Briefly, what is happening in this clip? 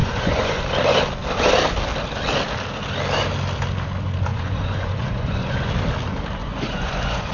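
Tamiya Sand Scorcher RC buggy with a stock 540 brushed motor driving and sliding on gravel.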